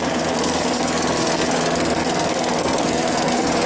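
Modified lawnmower engine running steadily at idle, which its demonstrator presents as running with no exhaust.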